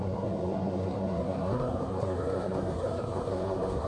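Tractor-powered wheat thresher running steadily under load: the tractor's diesel engine and the thresher's spinning drum and blower make one loud, even drone with a low hum.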